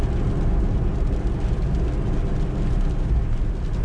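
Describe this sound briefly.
Suzuki Eeco's 1.2-litre four-cylinder petrol engine running steadily while driving, over a constant low road rumble.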